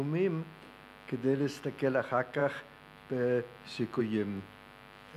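A man speaking into a microphone in short phrases with brief pauses, over a steady electrical hum.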